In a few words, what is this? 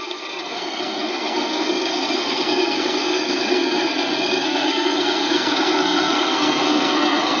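RC truck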